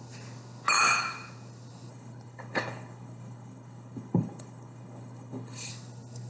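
A metal measuring cup set down with one sharp, ringing clink about half a second in, followed by a few faint knocks and clicks of kitchen things being handled, over a steady low hum.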